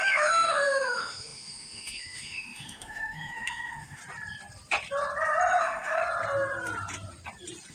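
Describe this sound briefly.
Roosters crowing, about six long crows spaced through the stretch.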